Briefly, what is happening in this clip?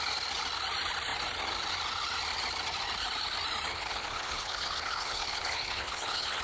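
Electric RC drift car running: a continuous high-pitched rattling whir of the small motor and sliding wheels that rises and falls in level.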